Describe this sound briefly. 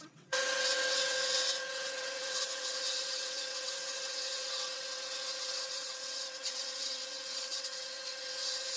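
A few light knocks of boards being handled.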